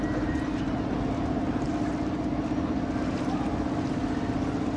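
Boat engine running with a steady hum, over a constant wash of water and wind noise on the microphone.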